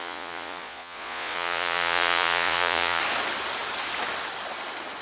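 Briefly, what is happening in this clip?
Sea waves breaking on a sandy beach.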